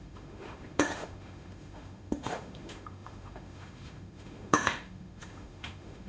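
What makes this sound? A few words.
spoon and bowl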